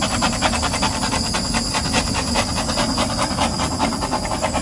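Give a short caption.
Handheld torch flame hissing steadily as it is passed over wet acrylic paint to pop air bubbles.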